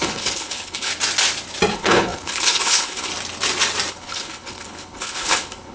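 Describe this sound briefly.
Kitchen work at a stainless steel sink: a wooden cutting board set down with a couple of knocks.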